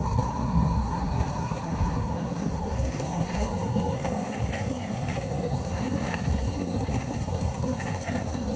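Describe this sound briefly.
Homemade pulse motor running, its rotor spinning between pulsed coils: a steady two-note whine over a low rumble.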